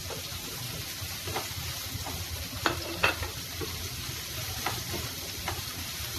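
Cockles sizzling in oil and chilli paste in a nonstick frying pan, stirred with a wooden spatula that scrapes and taps against the pan. Two sharper knocks come about halfway through.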